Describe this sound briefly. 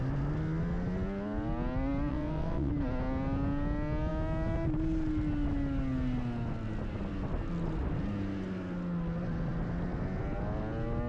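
Yamaha racing motorcycle engine heard from an onboard camera, its note climbing and falling as the bike accelerates and slows, with sudden drops in pitch at the gear changes, over a steady rush of wind and road noise.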